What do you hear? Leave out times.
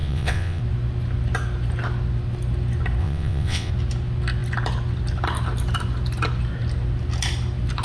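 A puppy chewing dry kibble out of its bowl while lying down: irregular crunching and clicking as it bites and chews the pieces, with a steady low hum underneath.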